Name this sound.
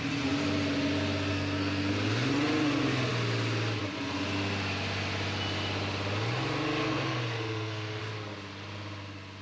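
car engine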